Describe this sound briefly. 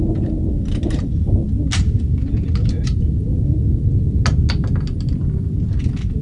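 Shotgun being handled and reloaded: a series of sharp metallic clicks and clacks as the action is worked and shells are handled, over a steady low rumble.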